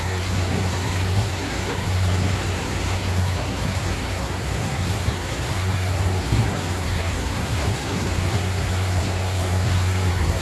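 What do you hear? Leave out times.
Heavy rain pouring steadily onto pavement and lawns: a constant, even hiss.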